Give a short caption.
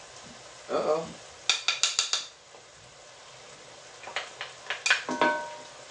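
A wooden spoon tapping and scraping against a small glass bowl, knocking kamut flour into the soup pot.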